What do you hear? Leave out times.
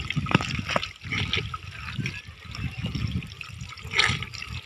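Water trickling as it is poured from a steel bowl into a small bottle, with scattered small knocks of the bowl and bottle being handled.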